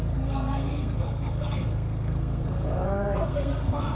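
Motorbike engine running steadily at low speed, a continuous low drone heard from on the bike. A voice calls out briefly about three seconds in.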